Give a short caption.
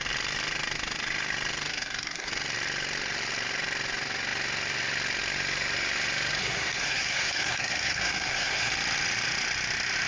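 Racing kart engine heard from on board.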